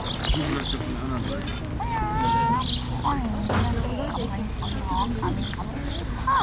Bleialf, Deutschland - KInder spielen Minigolf / Children playing mini golf
Im Hintergarten eines Restaurants spielen Kinder Minigolf; Stimmen, Abschläge, rollende Bälle, Vögel.
In the back garden of a restaurant, children playing mini golf; Voices, tee offs, bowling balls, birds.
Bleialf, Germany, 15 July